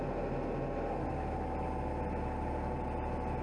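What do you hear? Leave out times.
Kubota KX91-3 mini excavator's diesel engine running steadily at idle, warming up after a hydraulic oil change.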